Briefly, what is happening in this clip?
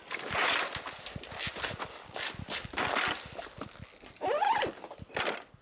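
Hands-on handling of camping gear: nylon rustling as a stuff sack is opened and its contents pulled out, with sharp clicks and knocks as tarp pole sections are fitted together.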